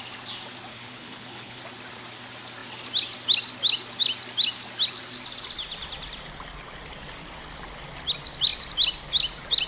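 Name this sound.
bird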